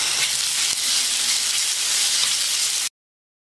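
Sliced onions, curry leaves and ginger-garlic paste sizzling in hot oil in a stainless steel kadai, a steady hiss that cuts off abruptly about two and a half seconds in.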